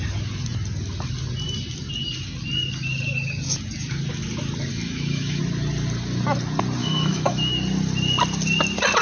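Chickens clucking softly as they peck wet mash from a concrete trough, with two runs of short high chirps. Sharp pecking taps on the trough come in the second half, the loudest two close together near the end.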